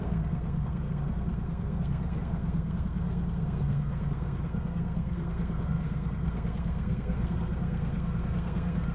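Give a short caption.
Boat engine running steadily at low trolling speed, a constant low hum.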